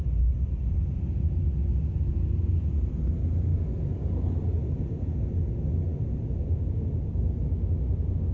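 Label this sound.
car wash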